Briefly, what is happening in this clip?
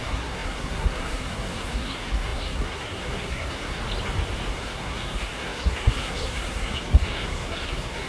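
Marsh warbler singing.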